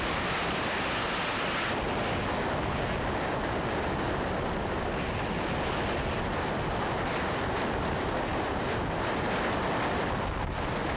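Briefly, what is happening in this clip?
Steady, loud wind rush over the microphone of a Honda CBR600 motorcycle at highway speed in strong crosswinds, with the bike's engine and road noise underneath.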